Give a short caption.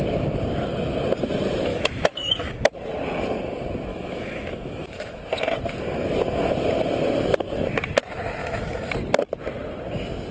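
Skateboard wheels rolling over concrete, a steady rumble that swells and eases as the board speeds up and slows. About five sharp clacks of the board break it.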